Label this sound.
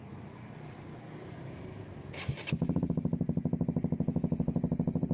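motorcycle exhaust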